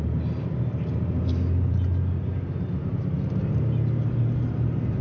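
Steady low rumble of a moving road vehicle's engine and tyres while driving, with a faint engine hum that shifts slightly in pitch.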